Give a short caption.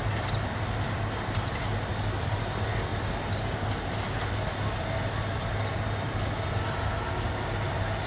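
Metre-gauge passenger train coaches rolling away over the rail joints and points, wheels clicking and clacking over a steady low rumble.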